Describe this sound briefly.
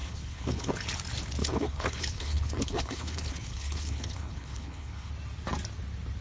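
Shallow water splashing and trickling in a tarp-lined crayfish tank.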